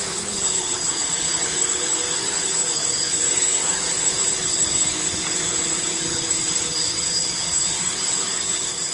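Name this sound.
quadcopter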